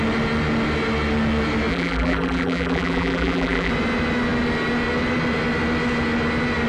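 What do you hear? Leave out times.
Syma X5C quadcopter's brushed motors and propellers whining, heard loud through its own onboard camera microphone. The sound is steady.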